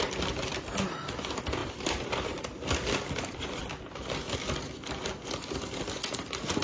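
Paper takeout bag crinkling and rustling as it is opened and rummaged through by hand: a steady run of quick, dry crackles.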